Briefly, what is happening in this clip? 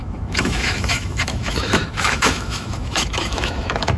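Scattered light plastic clicks and creaks from a BMW E91's kidney grille as its clip tabs are pushed in and the grille is worked loose from the bumper.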